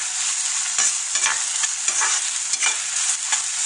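Chopped onion and capsicum sizzling in ghee and oil in a kadhai, stirred with a spatula that scrapes the pan every half second or so over a steady frying hiss.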